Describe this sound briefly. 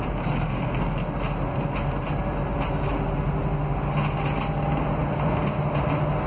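Scania K320UA articulated bus from the rear passenger section on the move: the five-cylinder Scania DC09 diesel drones steadily while the hub-reduction rear axle's gear whine slides up and down. Light rattles come from the bus interior.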